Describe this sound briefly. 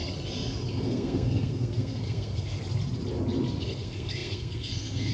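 Outdoor background of birds chirping, with two stretches of high chirping.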